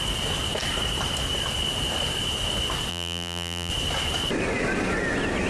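A steady, high-pitched insect buzz with a few faint clicks, which cuts off about four and a half seconds in. A small songbird then sings a quick, twittering warble.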